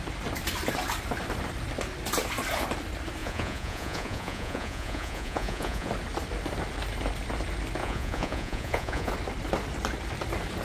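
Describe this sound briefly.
Water pattering and trickling steadily.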